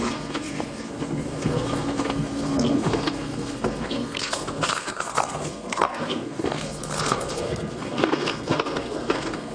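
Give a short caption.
Close-up chewing of crispy fried chicken and rice: crunching and wet mouth smacking, a dense run of crackles and clicks.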